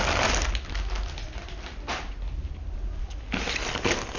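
Plastic parcel wrapping rustling and crinkling as it is handled, with a burst at the start, a short one about two seconds in, and more rustling near the end that includes two sharp clicks.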